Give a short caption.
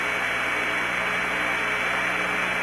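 Open radio loop hissing between transmissions, with a low hum and a faint steady high whistle tone that drifts slowly upward in pitch.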